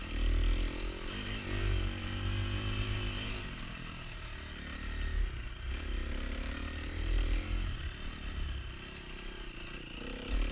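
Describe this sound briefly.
Off-road dirt bike engine being ridden hard, revving up and dropping back over and over.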